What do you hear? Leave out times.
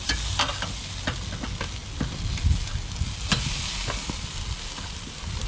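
Pieces of meat sizzling on a hot grill grate, with scattered clicks of metal tongs against the grate as they are turned.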